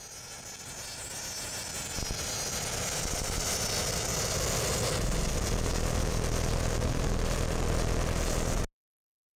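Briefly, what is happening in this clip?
A rushing, hiss-like noise that swells steadily louder.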